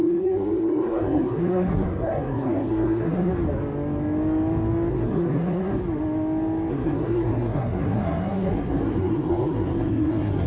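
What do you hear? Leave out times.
Lamborghini Aventador S's naturally aspirated V12 at full throttle, heard from inside the cabin.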